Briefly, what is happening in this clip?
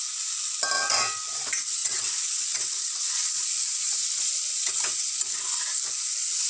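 Oil and spiced onion-tomato masala sizzling in a pan.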